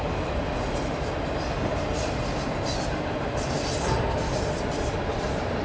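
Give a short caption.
Freight train cars, tank cars and autorack cars, rolling past with a steady rumble and clatter of wheels over the rails.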